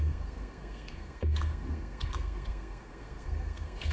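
Computer keyboard keys clicking as a word is typed: single keystrokes at an uneven pace, about ten in all, with a short quick run near the end.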